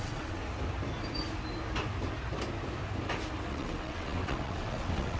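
Steady low rumble of busy street background noise, with a handful of sharp clicks and knocks at irregular spacing in the middle.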